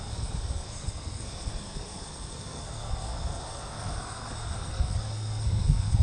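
Steady high-pitched chorus of crickets trilling, with an uneven low rumble of wind on the microphone that grows stronger near the end.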